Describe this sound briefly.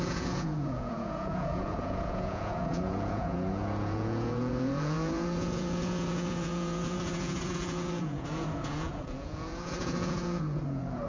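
Drift car's engine heard from inside the cockpit, revving hard and held at high rpm through slides. The revs fall and climb again several times.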